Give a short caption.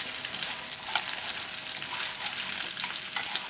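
Macaroni with onion, corn and meat sizzling in oil in a frying pan as it is stirred and turned with chopsticks: a steady sizzle with constant small scrapes and clicks, and a few louder knocks now and then.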